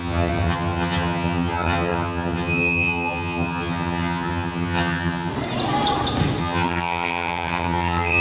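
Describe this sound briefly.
Volleyball being struck in an indoor gym: sharp slaps of serves and passes, with shouting voices of players and spectators. Four short whistle blasts, the referee's signal to serve.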